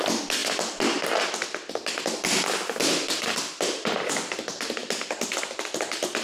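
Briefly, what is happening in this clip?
Tap shoes on a hard floor in an unaccompanied tap dance improvisation.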